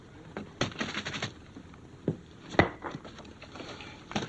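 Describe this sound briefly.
Stiff brush scrubbing and scraping at a hardened, crusted polish compound on a leather boot.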